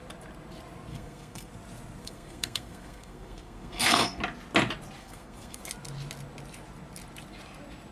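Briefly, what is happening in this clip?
A thin metal blade and a plastic pick prying a glued display off a Xiaomi Mi A2 Lite's frame, making scattered small clicks and scrapes as the adhesive gives.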